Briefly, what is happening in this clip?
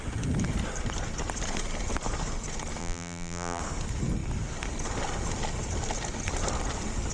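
Mountain bike riding fast down a dry dirt singletrack: wind noise on the microphone over a steady rumble of knobby tyres on dirt, with the bike rattling and knocking over bumps.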